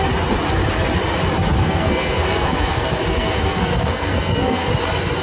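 E235 series 1000 electric multiple unit standing at a platform, its onboard equipment running with a steady low rumble.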